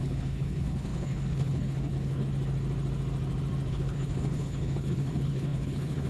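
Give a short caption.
Helicopter in flight heard from inside the cabin: engine and rotor running steadily as a loud, even low drone.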